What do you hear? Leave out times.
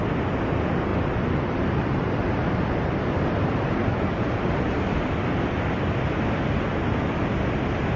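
Waterfall: a loud, steady, unbroken rush of falling water.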